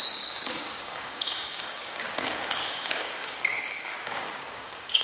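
Indoor sports shoes squeaking on a wooden gym floor as players run and turn: about five short, high squeaks, the longest right at the start, with a few light thuds of feet and ball in between.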